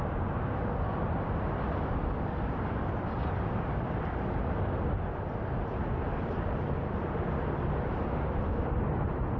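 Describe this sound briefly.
Steady outdoor vehicle noise, an unbroken rush with no pauses.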